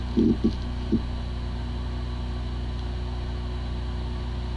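Hard disk drive spinning with a steady hum, with a few short low buzzing sounds in the first second or so. The drive sounds as if it spins normally, the symptom that can point to disk firmware corruption when the drive is not accessible.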